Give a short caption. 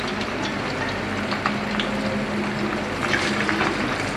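Coated chicken wings frying in hot oil in a pan: a steady sizzle with small crackles, swelling a few times as more pieces are laid into the oil.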